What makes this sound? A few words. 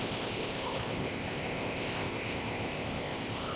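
waterfall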